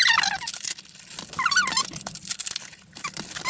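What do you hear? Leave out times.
Plastic shrink-wrap squeaking and crinkling as it is peeled off CD packages, in several short spells.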